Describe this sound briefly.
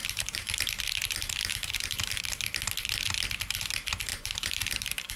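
Mechanical keyboard with Akko Snow Blue Grey linear switches (43 gf) and PBT double-shot Cherry-profile keycaps, on a Tofu 60 2.0 with aluminium plate and case and plate foam, being typed on. There are a few separate keystrokes and a brief pause.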